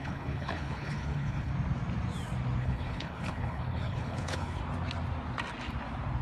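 Kick scooter wheels rolling over a concrete skate bowl, a steady low rumble, with a few sharp clicks and knocks, the loudest near the end.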